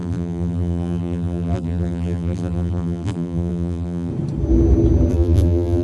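Airliner engine noise heard inside the passenger cabin: a steady rumble that grows louder about four and a half seconds in, when a droning tone joins it.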